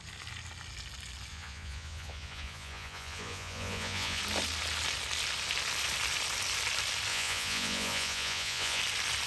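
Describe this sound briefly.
Potatoes, onion and lard sizzling in a cast-iron cauldron.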